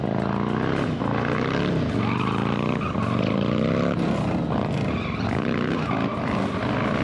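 Motorcycle engine revving hard and repeatedly, its pitch climbing and then dropping about once a second, as a rider performs stunts.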